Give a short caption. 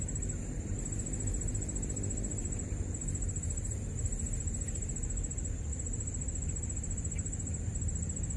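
Outdoor ambience: a steady high insect drone over a low wind rumble on the microphone.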